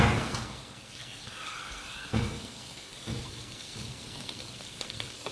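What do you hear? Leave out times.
Bathroom sink tap running water. A few short, louder splashes break through.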